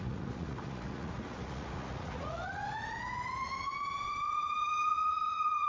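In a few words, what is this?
fire engine siren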